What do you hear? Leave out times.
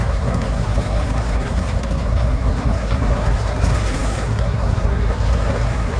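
Concrete mixer truck's diesel engine running steadily with the drum turning, as wet concrete slides down the chute and drops into the trench.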